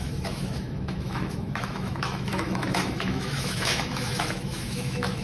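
Paper rustling and crinkling as a stack of printed sheets is slid out of a paper envelope: irregular sharp crackles and ticks over a steady low hum.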